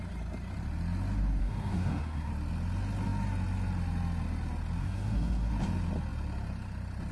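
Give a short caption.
Sonalika DI 47 RX tractor's three-cylinder diesel engine running under load as it pulls a fully loaded soil trolley. The engine note rises and falls repeatedly.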